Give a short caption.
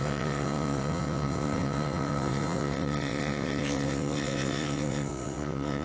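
K40 40 W CO2 laser cutter running an outline cut: a steady mechanical hum with a constant high whine, as the stepper motors drive the laser head around the shape.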